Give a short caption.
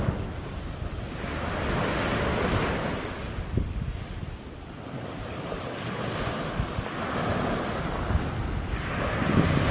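Small Gulf of Mexico waves breaking and washing up a sandy beach.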